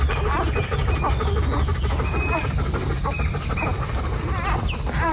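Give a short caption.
Newborn livestock guardian dog puppies squeaking, many short high chirps one after another, over a low steady rumble.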